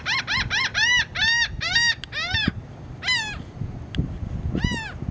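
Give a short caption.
Laughing gull giving its laughing call.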